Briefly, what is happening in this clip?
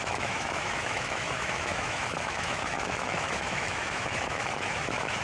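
Steady rain falling on broad tree leaves, a dense, even hiss of drops that keeps up without a break.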